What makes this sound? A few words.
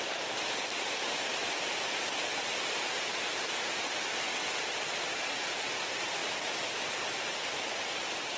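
rain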